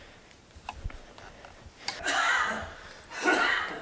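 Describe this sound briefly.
Soft footsteps of sneakers on a bare concrete floor.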